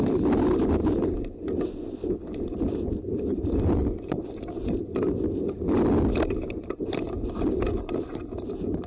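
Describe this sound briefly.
Wind rushing and buffeting over a model rocket's onboard camera microphone as the rocket swings down under its parachute, with scattered clicks and rattles from the airframe.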